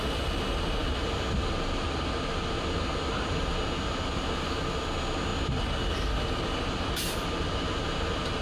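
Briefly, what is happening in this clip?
R32 New York City subway car in motion, heard from the front of the train: a steady rumble of wheels on rail with a faint steady whine.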